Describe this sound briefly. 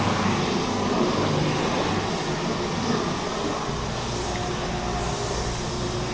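Large industrial rotating-bowl mixer running steadily as it churns cod fish paste: a continuous mechanical rumble.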